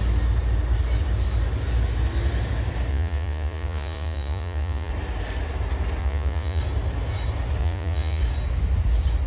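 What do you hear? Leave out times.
Freight train with BNSF diesel locomotives rolling past: a steady low rumble with a thin high wheel squeal now and then.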